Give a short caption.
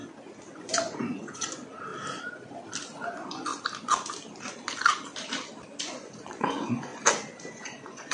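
Close-up chewing and wet mouth clicks and smacks of someone eating vinegar-braised tuna jaw (paksiw na tuna panga) by hand, with soft squishing as fingers pull the fish flesh apart.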